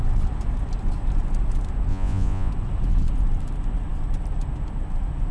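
Steady low rumble of road and engine noise inside a moving car's cabin at highway speed.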